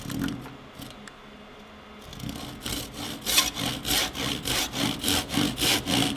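Tenon saw cutting across a piece of timber, sawing down a marked line for the side of a trench (housing joint). A few light strokes start the cut, then steady back-and-forth strokes, about three a second, from about two seconds in.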